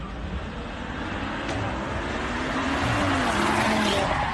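A car speeding along a street and passing close by. Its engine and tyre noise build to a peak about three to four seconds in, the engine pitch rising and then falling as it goes past.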